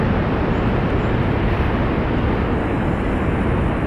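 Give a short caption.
Steady rushing roar of distant falling water, the Yellowstone River's falls and rapids in the canyon, even and unbroken.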